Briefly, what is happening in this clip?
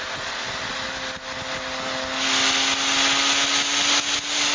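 BMW E36 325is's straight-six engine pulling hard around a racetrack.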